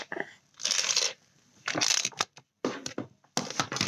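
Rustling, crunching handling noise close to the microphone, coming in irregular bursts about once a second.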